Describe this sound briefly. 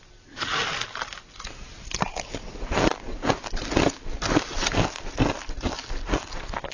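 Crunchy bites and chewing of soft powder-coated shaved ice, close to the microphone: irregular crisp crunches.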